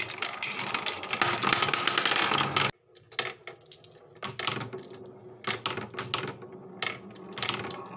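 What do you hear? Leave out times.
Marbles rolling and clattering down a wooden marble run: rumbling along grooved wooden tracks and clicking against wooden pegs and track joints.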